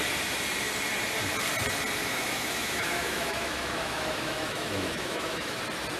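Steady background noise of a large auto body workshop, an even rushing hiss, with faint voices in the distance.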